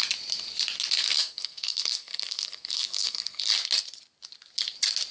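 A trading-card booster pack's wrapper crinkling and tearing as it is opened by hand, in irregular crackly bursts with a short lull about four seconds in.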